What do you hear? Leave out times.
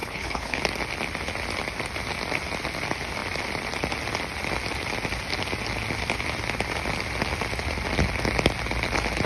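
Steady rainfall: an even hiss dotted with many small drop ticks.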